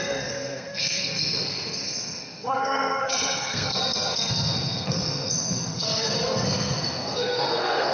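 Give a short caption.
Basketball game in a gym: the ball bouncing on the wooden court amid players' and coaches' shouts, echoing in the hall.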